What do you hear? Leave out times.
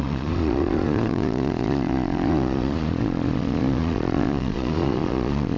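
Husqvarna 701 Supermoto's single-cylinder four-stroke engine under way on the road. Its pitch climbs as it accelerates and drops back at each gear change.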